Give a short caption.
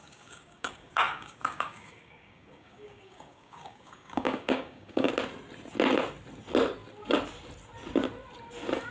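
Fired clay pot shards being bitten and crunched in the mouth.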